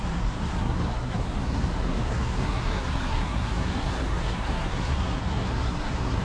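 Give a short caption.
Car driving at a steady, low speed: an even low rumble of tyres on asphalt and engine, with wind noise over it.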